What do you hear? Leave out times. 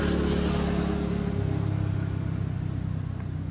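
A motor vehicle driving past.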